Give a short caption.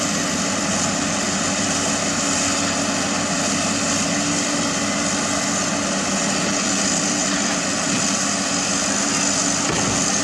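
Komatsu PC200 hydraulic excavator's diesel engine running steadily as it digs, a constant drone.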